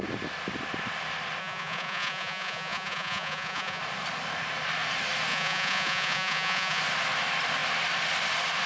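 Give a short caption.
Large diesel tractor pulling a disc harrow across a field, its steady engine drone growing louder as it approaches.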